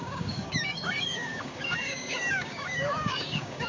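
Several gulls calling over one another in short, overlapping cries, over a low steady wash of lake water on the shore.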